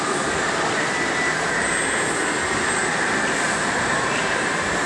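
Steady din of an amusement arcade: a dense, even wash of noise with a few high steady tones running through it.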